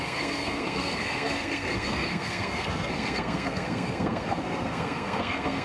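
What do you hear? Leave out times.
Steam-hauled train of carriages rolling past close by, behind SR Schools class 4-4-0 No. 30925. Its wheels clatter on the rails, and a low steady tone comes and goes.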